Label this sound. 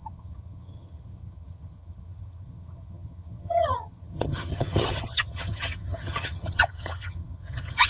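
monkey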